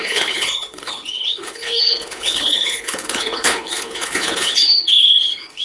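Young red canaries fluttering in a small wire cage, their wings flapping, with short high chirps and a single sharp click a little under three and a half seconds in.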